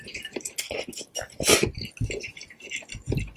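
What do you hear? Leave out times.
Close-miked eating sounds of a mouthful of Indomie Mi Goreng fried instant noodles.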